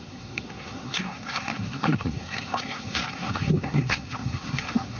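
Hands groping and grabbing in shallow muddy water and wet grass: irregular splashes, squelches and small splats, several a second.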